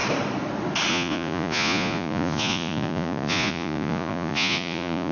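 A steady rhythm of short, sharp strokes, a little more than one a second, each followed by a brief echo off the room.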